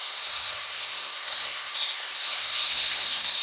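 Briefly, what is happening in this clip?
Angle grinder whining, its disc biting into a steel knife blade in several loud bursts.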